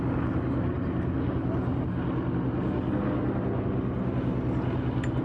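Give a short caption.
Propeller aerobatic planes with radial piston engines, a formation of Yakovlevs, droning steadily overhead.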